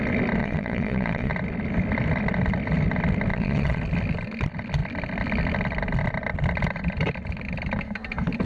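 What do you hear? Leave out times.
Fast mountain-bike descent on a dirt trail: wind rushing over the bike-mounted camera's microphone, with the knobby tyre rolling over the dirt and the bike rattling and knocking over bumps.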